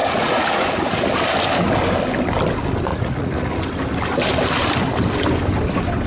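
Hooked dorado (mahi-mahi) thrashing and splashing at the water's surface beside the boat's hull, in several brief surges over a steady wash of sea and wind noise on the microphone.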